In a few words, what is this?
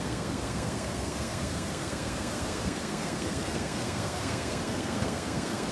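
waterfall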